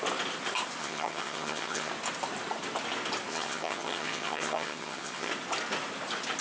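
A long drink of makgeolli from a bowl: repeated gulping swallows. Rain falls throughout, with scattered irregular drips and ticks.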